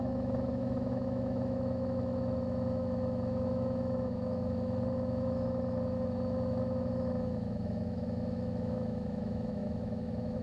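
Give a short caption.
Multirotor drone's electric motors and propellers running steadily, heard close-up from the camera mounted on the drone.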